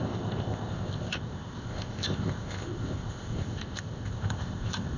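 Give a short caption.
Clear plastic wrap on a packaged sub sandwich crinkling in short, scattered crackles as it is pulled back, over a steady low hum inside a car.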